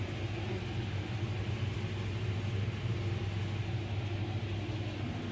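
Steady low mechanical hum with an even rushing noise behind it, unchanging throughout.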